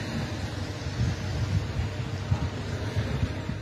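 Wind blowing across an outdoor microphone: a steady, low rumbling noise with a thin hiss above it, which drops away just before the end.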